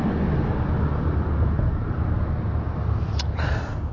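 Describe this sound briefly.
Motor vehicle passing close by.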